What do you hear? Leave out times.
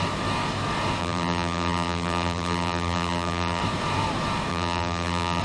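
Steady machine drone with several constant tones over a low rumble, like a running engine or motor, unchanging throughout.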